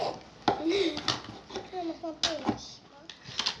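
Several sharp clicks and knocks of small plastic slime containers and molds handled on a wooden table, with children's voices between them.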